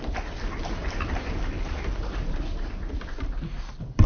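Audience applauding, a steady patter of many claps.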